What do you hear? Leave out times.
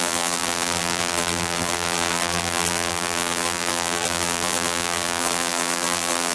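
Waterfall and the rocky stream below it rushing, a steady unbroken sound of falling and tumbling water.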